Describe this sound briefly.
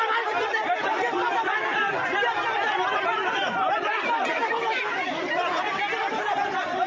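A crowd of many people talking at once: a dense, steady babble of overlapping voices, none standing out.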